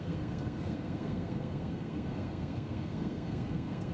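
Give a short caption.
Steady cabin noise inside an Airbus A320-family airliner on approach to land: jet engines and rushing air.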